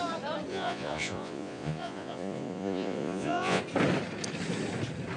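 Voices and calls around the horse-racing starting stalls, then about four seconds in a sudden loud bang as the starting gates spring open for the start.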